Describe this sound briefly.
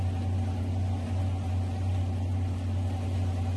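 Twin gasoline inboard engines of a 1978 Carver 28-foot cruiser running steadily under way: a loud, even drone with a deep hum that holds the same throughout.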